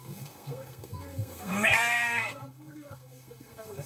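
A Garut sheep bleats once, loudly, for just under a second about halfway through.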